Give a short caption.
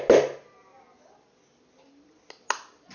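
A nearly empty plastic lotion bottle shaken and squeezed upside down to get the last of the lotion out, making a series of short bursts.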